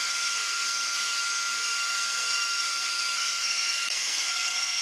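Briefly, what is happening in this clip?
Electric rotary polisher running at a steady speed with a high-pitched whine, its finest foam pad buffing a plastic headlight lens with fine polishing compound.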